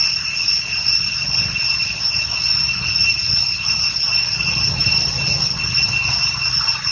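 Steady high-pitched insect drone with a few ringing overtones.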